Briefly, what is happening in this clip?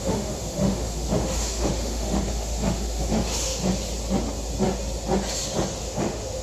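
BR Standard Class 4MT 2-6-0 steam locomotive No. 76084 working a train past.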